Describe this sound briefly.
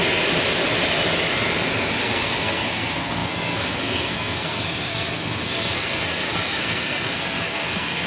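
Diesel locomotive hauling a track relaying train of loaded flat wagons past at low speed: a steady engine hum under the rumble of rolling wheels.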